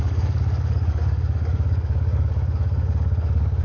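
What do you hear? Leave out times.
BMW R1150R's air-cooled boxer twin idling steadily.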